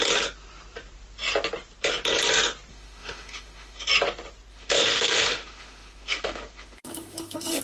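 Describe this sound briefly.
A small steel bowl scraped and knocked about on a wooden floor by a cat's paw, in about ten short scrapes.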